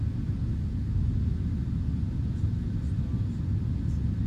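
Jet airliner in flight, heard from inside the passenger cabin: a steady low rumble of engines and airflow.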